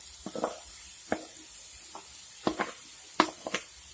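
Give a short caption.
Chopped ridge gourd pieces being tipped off a steel plate into a hot pan of frying onions and tomatoes.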